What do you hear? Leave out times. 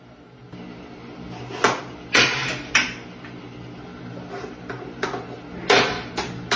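Small objects knocking and tapping on a tiled toilet-cistern ledge as a cat paws at them. About half a dozen sharp, irregular knocks ring in a small tiled room over a faint steady hum.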